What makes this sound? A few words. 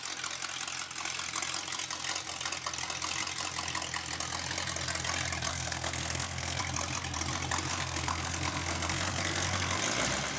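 car engine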